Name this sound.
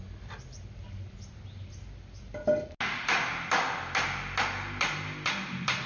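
hammer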